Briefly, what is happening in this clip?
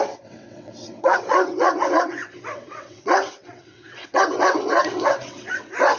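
Kennelled dogs barking in repeated volleys of several barks each, stirred up by a hand waved at their mesh gate.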